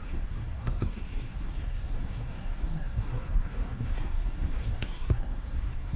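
Steady high-pitched buzz of an insect chorus over a constant low rumble, with a few short higher chirps and several sharp clicks.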